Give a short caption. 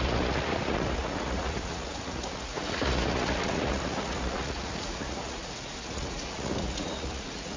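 Thunderstorm: steady rain with rolls of thunder that swell and fade several times, the storm slowly dying down.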